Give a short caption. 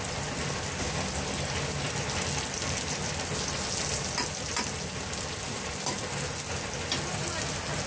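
Chopped garlic and onion sizzling in hot oil in a pan, stirred with a metal spatula that clicks against the pan now and then.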